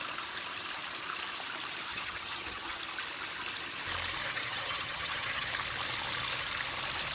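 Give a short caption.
Small garden pond waterfall: water spilling in a thin sheet over stone lips and splashing into the pond, a steady trickling rush.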